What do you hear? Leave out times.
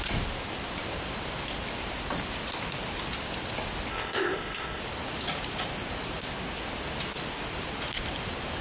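Small cage birds moving about a wooden-framed wire cage: scattered, irregular light clicks and taps of feet on perches and wire and beaks at feeders.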